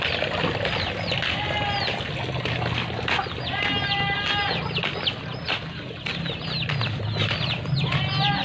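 Chickens calling: many quick, high, falling chirps, with a few longer calls.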